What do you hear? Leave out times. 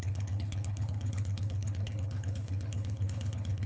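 Kawasaki Vulcan 800 Drifter's V-twin engine idling steadily, a loud, even low pulsing hum.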